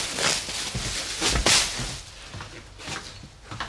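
Black plastic bin bag rustling and crinkling as it is handed over and handled, with a single thump a little under one and a half seconds in.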